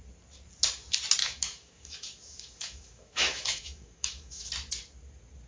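A dog snuffling and nosing into a cat's fur: a quiet run of short, breathy, scratchy sniffs and huffs, several in quick succession about half a second in and again from about three seconds in.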